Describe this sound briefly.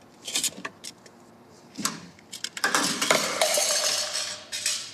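A cup of skewered fruit falls off a truck's front bumper onto a concrete floor: a few light knocks.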